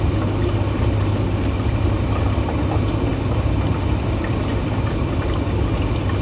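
Aquarium filter running: a steady low hum with water bubbling and trickling, and a few faint ticks.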